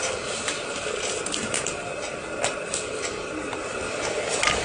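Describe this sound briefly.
Ragdoll cat batting and biting at a feather wand toy: scattered sharp clicks and taps with light rustling.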